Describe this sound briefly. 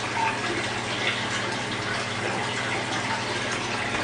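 Steady running and bubbling water from a fish pond's circulation and aeration, with a steady low hum underneath. A few brief clicks stand out over it.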